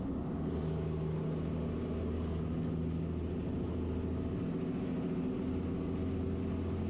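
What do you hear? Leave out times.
Cabover Peterbilt 362 diesel truck engine running steadily under way, a low drone with a steady hum.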